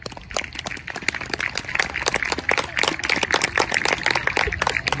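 Audience clapping, starting with a few scattered claps and filling out into steady applause over the next few seconds.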